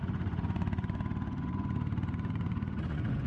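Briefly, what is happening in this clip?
Kubota single-cylinder diesel engine of a two-wheel walking tractor running steadily under load as it drives through a muddy rice field pulling a trailer.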